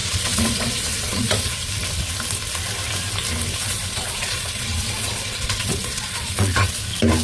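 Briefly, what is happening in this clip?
Oil sizzling steadily in a clay pot over a wood fire.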